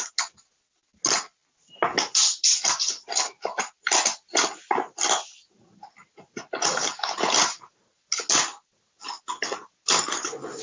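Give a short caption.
Scattered rustling, scraping and clicking noises picked up by participants' open microphones on a video call. The bursts are irregular, and each one cuts in and out suddenly with dead silence between them.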